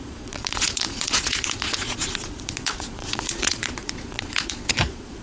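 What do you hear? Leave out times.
Clear OPP plastic packaging bag crinkling and crackling as it is handled and turned over in the hands.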